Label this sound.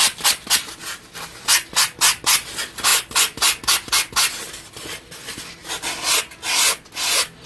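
sanding sponge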